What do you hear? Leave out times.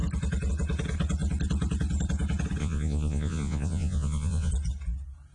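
Yamaha SR400's single-cylinder engine through a full trumpet-muffler exhaust, running with a loud, even thumping as the bike pulls in and stops.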